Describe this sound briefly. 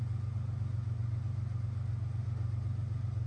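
A 1986 Ford Bronco II's engine idling steadily at about 800 rpm.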